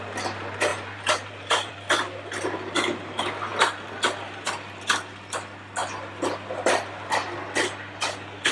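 Mamod SL1 live-steam tank locomotive running round a circle of track, with a sharp, regular click about two and a half times a second.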